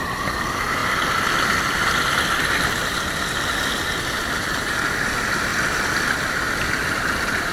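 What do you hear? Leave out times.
Fast, churning forest creek in spring rushing and gurgling over stones and a small cascade, a steady watery rush.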